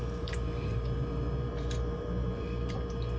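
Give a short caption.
Serving spoon spreading thick lasagna meat sauce in a glass baking dish: soft squishy scraping with several light clicks of the spoon against the dish, over a steady electrical hum.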